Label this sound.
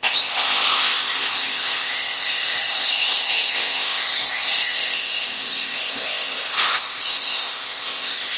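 grinder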